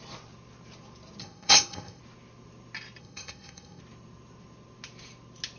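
Scattered metal clinks and knocks as a steel bracket is handled against a frying pan and gas-stove grates, with one sharp knock about two seconds in and a few light clicks after.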